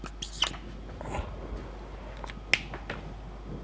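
Marker pen writing on a whiteboard: scattered short taps and squeaks as the strokes are made, with a few sharper clicks about three seconds in.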